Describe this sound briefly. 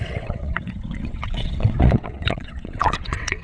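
Water sloshing and gurgling heard underwater, with irregular splashes and knocks as a diver handles a speared wahoo on the spear shaft.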